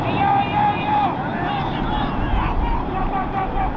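Voices shouting on a football field during a play, several short high-pitched calls, over a steady low rumble.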